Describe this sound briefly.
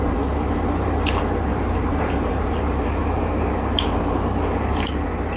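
Close-miked eating sounds of steamed tilapia and rice eaten by hand: soft chewing and scattered short lip smacks and mouth clicks over a steady low background hum.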